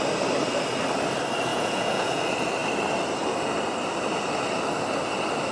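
Hot air balloon's propane burner firing: a steady rushing noise with a faint high whistle running through it.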